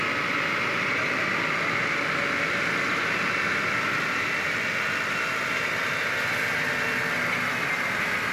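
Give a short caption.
Heavy diesel trucks running beside a long multi-axle modular trailer convoy, with a steady mechanical din and people's voices in the background.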